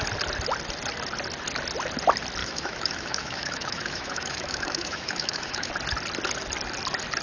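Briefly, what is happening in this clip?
Spring water falling in a thin stream from a mossy rock into a pond, a steady trickling splash.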